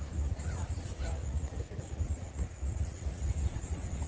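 Low, uneven rumble of wind on the microphone, with a few faint bird calls about a second in.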